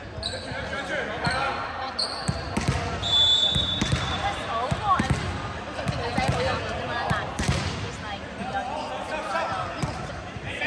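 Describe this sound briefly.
Volleyball rally: repeated sharp slaps of hands striking the ball on serves, passes and attacks, with players shouting calls to each other.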